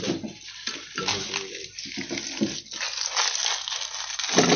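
Chocolate munchkin donut holes being crushed with a spoon in a glass bowl: crinkly crumbling and scraping. A louder rustle comes near the end as the phone is handled.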